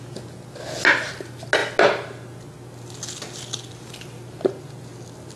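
A knife cutting a small onion on a wooden cutting board: three sharp knocks between a half and one and a half seconds in, then a lighter tap later. Faint rustling of onion skin being peeled in between.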